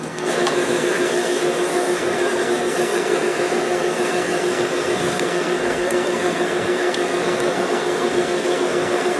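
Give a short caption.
Steam-pressing equipment running steadily: a constant hum with a held tone over a hiss.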